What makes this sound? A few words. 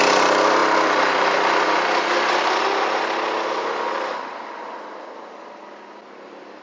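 go-kart engine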